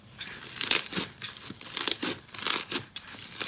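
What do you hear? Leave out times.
Slime being stretched, poked and pressed by hand.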